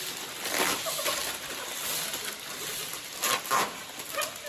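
Foil Lay's chip packets crinkling as they are handled, with a few sharp crunches of potato chips being bitten, two of them close together about two-thirds of the way in.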